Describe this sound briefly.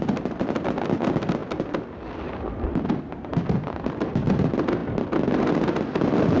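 New Year's fireworks display.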